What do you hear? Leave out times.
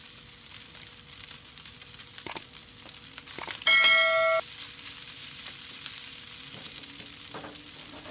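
Diced meat and sticky rice sizzling in a wok, with the spatula scraping and clicking against the pan and the metal strainer.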